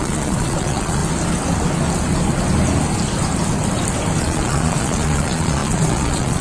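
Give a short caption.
Running water trickling steadily.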